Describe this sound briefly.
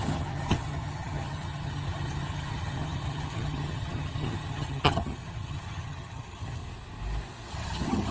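Diesel dump truck engine revving in several loud bursts with brief drops as the loaded truck pulls across the dirt.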